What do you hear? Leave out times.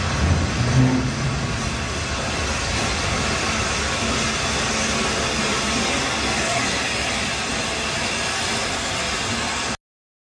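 Peppercorn A1 Pacific steam locomotive 60163 Tornado running into the station and past along the platform.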